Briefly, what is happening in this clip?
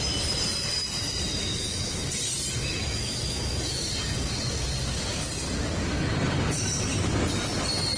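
Freight train cars rolling past with steady low rumble and wheel squeal: thin high-pitched squeals that come and go over the rumble.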